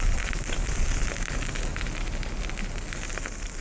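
Wet snow pattering down, with scattered ticks of flakes hitting surfaces over a steady hiss and a low rumble of wind on the microphone. The sound fades away near the end.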